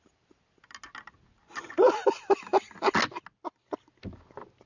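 Metallic clicks and rattles from the action of a Carcano M38 bolt-action carbine being handled between shots, with a short laugh about two seconds in and a dull thump near the end.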